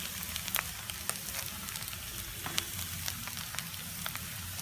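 Mashed potato and vegetable mixture frying in oil in a pan: a steady sizzle with scattered sharp clicks as a metal spatula stirs it.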